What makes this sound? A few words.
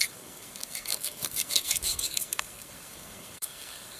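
fish scraping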